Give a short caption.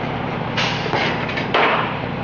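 Peterbilt 320 garbage truck engine held at raised speed, as when its McNeilus rear loader's packer runs.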